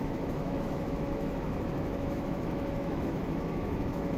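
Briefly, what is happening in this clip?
MTR South Island Line S-train arriving and braking to a stop.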